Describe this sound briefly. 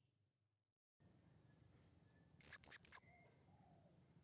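Blue-crowned hanging parrot (serindit) calling to rivals.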